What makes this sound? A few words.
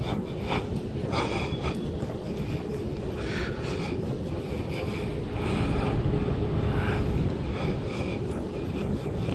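footsteps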